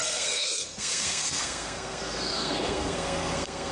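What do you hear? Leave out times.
Mazak VTC-16B CNC vertical machining center running, a steady mechanical whine and hum with a few held tones. The sound drops away sharply and starts up again several times.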